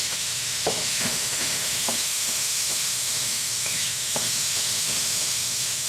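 Bite-sized seasoned chicken pieces frying in hot oil in a wok: a steady sizzle with a few scattered sharp clicks.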